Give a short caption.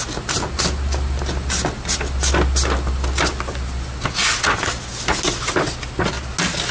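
A sheet of fine sandpaper being bent and folded by hand, crackling with sharp snaps and a few loud cracks.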